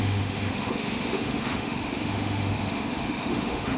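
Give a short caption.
Concrete pump truck running steadily while pumping ready-mix concrete through its boom hose.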